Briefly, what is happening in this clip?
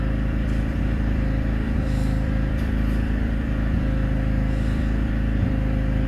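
A steady mechanical hum with a constant low drone and a thin, even tone above it, broken only by a few faint ticks.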